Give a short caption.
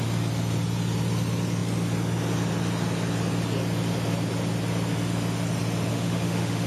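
Light aircraft's engine and propeller running steadily in flight, heard from inside the cabin as an even, unchanging drone.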